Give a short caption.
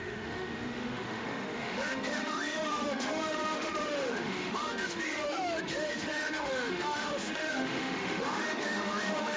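A pack of dirt-track midget race cars racing at full throttle around a dirt oval. The engines rise and fall in pitch in repeated waves as the cars pass through the turns.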